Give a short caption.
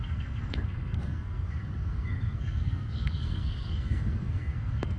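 Birdsong over a steady low rumble.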